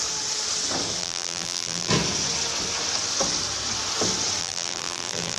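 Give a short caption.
Thick yellow paste sizzling in a frying pan with a steady hiss.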